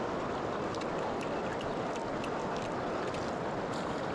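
Shallow river riffle rushing steadily over stones, with a few faint, sharp ticks scattered through it.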